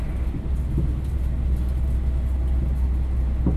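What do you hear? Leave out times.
Ride in a moving train carriage: a steady low rumble with scattered short knocks and rattles.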